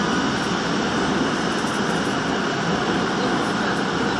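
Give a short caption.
Busan Metro Line 3 train running through a tunnel, heard from on board: a steady rumble of wheels on the rails and the running gear.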